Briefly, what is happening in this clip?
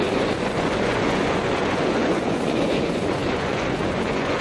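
Wind buffeting a helmet-mounted camera's microphone during a fast snowboard run.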